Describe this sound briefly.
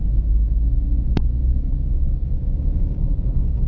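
Car driving, heard from inside the cabin.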